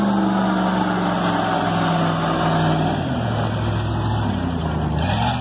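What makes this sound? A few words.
truck engine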